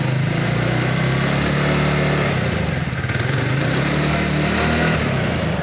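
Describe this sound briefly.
A TVS Ntorq 125 XT scooter's 124.8 cc three-valve engine running, heard close at the exhaust, its pitch and level rising and falling a little as the throttle changes. The exhaust note is refined and not very bassy.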